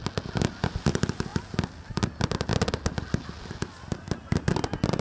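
Fireworks display going off in a rapid, irregular barrage: many shell bursts and bangs in quick succession, with crackling between them.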